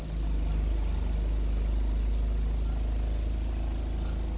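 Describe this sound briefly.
A diesel bus's engine and Allison automatic gearbox heard from inside the cabin, a steady low rumble throughout.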